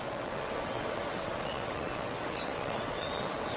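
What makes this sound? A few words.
birds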